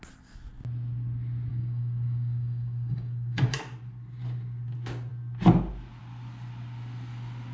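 Clicks of a metal latch and knocks of wood as the hinged plywood panel of a keezer's coffin top is unlatched and swung open, ending in a heavier thud. Under them, a steady low electrical hum starts about half a second in and keeps going, with a soft hiss after the panel opens.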